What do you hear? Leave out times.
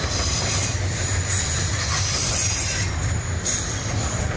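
Double-stack intermodal freight train's well cars rolling past: a steady loud rumble of steel wheels on rail, with scattered brief high-pitched wheel squeals.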